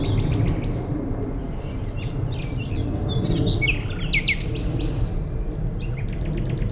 Niévroz, birds near the dead river.
Niévroz, les oiseaux au printemps près de la lône.